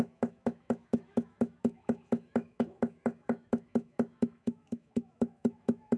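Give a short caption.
Claw hammer beating the paint-stiffened bristles of an old paintbrush against a stone slab to break up the dried paint.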